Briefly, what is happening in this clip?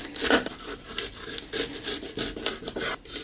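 Kitchen knife cutting vegetables on a wooden chopping board: runs of quick knocks of the blade against the board, mixed with the rub and scrape of vegetables being moved across the wood.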